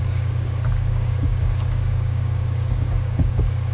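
A steady low hum, with a couple of faint clicks.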